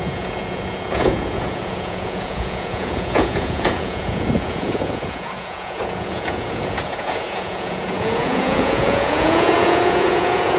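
Labrie Automizer side-loader garbage truck on a Peterbilt chassis tipping a recycling cart with its automated arm: the diesel and hydraulics run steadily, with a few sharp clunks as the cart is shaken out into the hopper. Near the end a rising whine builds as the truck pulls away.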